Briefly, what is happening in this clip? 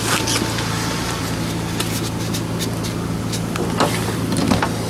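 A car's steady low running hum, with scattered short clicks and knocks over it.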